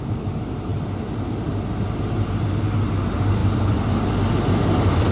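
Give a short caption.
A GWR High Speed Train's Class 43 diesel power car approaches and runs past close by with a steady low engine note. Wheel and rail noise grows steadily louder as it draws level.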